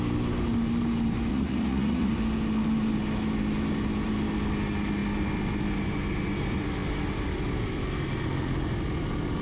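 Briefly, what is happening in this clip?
Brixton BX5 motorcycle engine running under way over a steady rush of wind and road noise.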